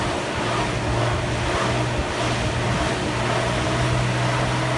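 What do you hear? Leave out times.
Car driving through floodwater, heard from inside the cabin: a steady low engine hum under a continuous rush of splashing water.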